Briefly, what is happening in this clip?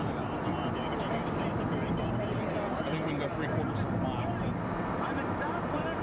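Steady road and wind noise of a car driving at speed, heard from inside the moving car.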